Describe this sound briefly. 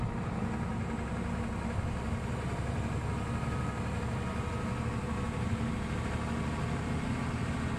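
Cabin sound of a Hino RK diesel coach on the move: road and engine noise with scattered knocks and rattles.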